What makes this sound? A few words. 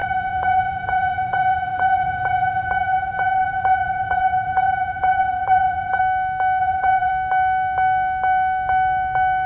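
crossing bell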